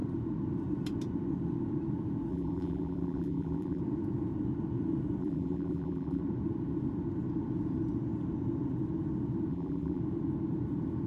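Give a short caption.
Steady cabin roar of a Boeing 737-900 in flight on descent, heard from a seat over the wing: engine and airflow noise, with a few faint steady whining tones above it.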